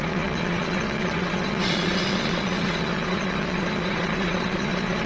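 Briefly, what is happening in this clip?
Garbage truck engine heard from inside the cab.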